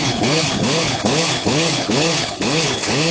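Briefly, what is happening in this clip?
Pocket bike's small engine being revved over and over.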